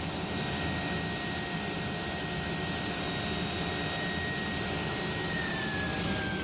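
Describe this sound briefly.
Automatic circular sawing machine cutting through a solid round metal bar.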